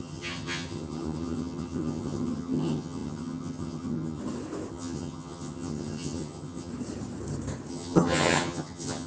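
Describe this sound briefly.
Paintbrush rubbing and dabbing black paint through a plastic stencil onto a wooden board, a faint, soft scratching.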